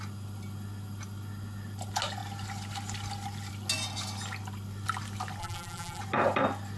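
A wire whisk stirring hot liquid in an enamelled cast-iron pot: soft sloshing with occasional light clinks of the wires against the pot. Near the end comes a brief, louder double clatter.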